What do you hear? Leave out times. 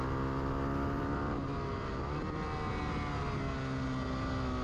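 Honda XR250 Tornado supermoto's single-cylinder four-stroke engine under hard riding on a track. The revs fall away into corners and climb again on the exits several times, with wind noise over an onboard microphone.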